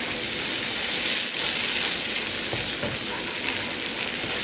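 Sauce sizzling steadily in a hot pan while it is gently stirred, with a few light knocks against the pan about two and a half seconds in.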